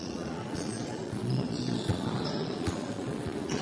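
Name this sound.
ball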